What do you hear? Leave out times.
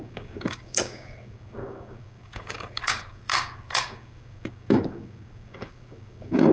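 Rubik's Clock puzzle being turned by hand: rapid runs of sharp clicking as the dials are spun and the pins pushed, with a few louder knocks among them.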